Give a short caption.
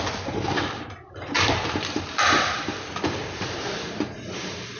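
Hand tool scraping and smoothing wet plaster of Paris along the edge of a ceiling design in irregular strokes.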